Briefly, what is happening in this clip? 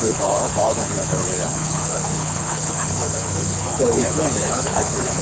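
A steady, high-pitched chorus of insects, such as crickets, runs without a break, with faint distant voices murmuring underneath.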